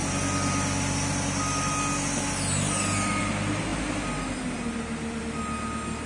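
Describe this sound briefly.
Aerial work platform (boom lift) in motion under joystick control.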